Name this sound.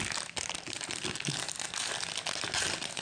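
card pack wrapper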